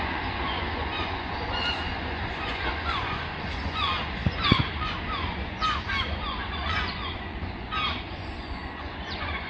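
Birds calling: a run of short, falling calls repeating every fraction of a second, over a steady low rumble, with two sharp clicks about four and a half seconds in.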